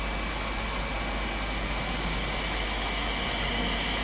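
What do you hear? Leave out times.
London Midland Class 350 Desiro electric multiple units.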